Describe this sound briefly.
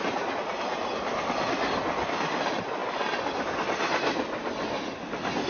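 Freight train rolling past close by, its wheels clicking over the rail joints in a steady, loud rush of noise.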